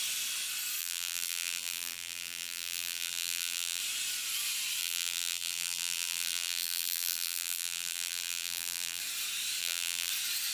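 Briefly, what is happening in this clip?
A mini electric RC motorbike's gyro flywheel and drive motor whirring steadily and noisily, the motor's pitch rising and falling several times as the bike speeds up and slows.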